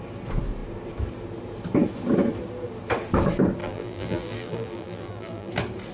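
Plastic takeaway containers being handled on a counter: a series of knocks and clatters, loudest about halfway through, with some brief rustling, over a steady low hum.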